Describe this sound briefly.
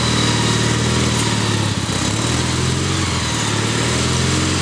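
Gravely tractor's engine running while it plows snow, its pitch rising and falling.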